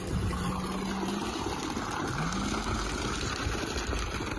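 Water gushing steadily from the upright outlet pipe of a 3 HP solar-powered pump and splashing onto muddy ground.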